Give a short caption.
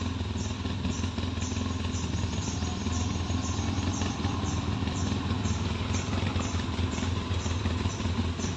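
ATV engines running steadily at low speed on a dirt track, a continuous low drone.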